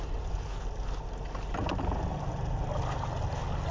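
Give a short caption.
Steady low hum and light water noise of a fishing boat sitting on calm water, with a few sharp clicks.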